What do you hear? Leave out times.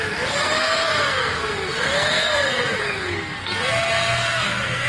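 Multipro ESP-800JY electric paint spray gun running while spraying duco paint thinned with thinner: a motor whine over a hiss of air and paint.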